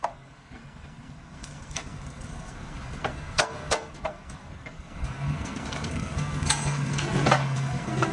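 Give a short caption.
A truck-mounted crane's diesel engine runs steadily while the hydraulic boom holds and moves a hanging truck engine.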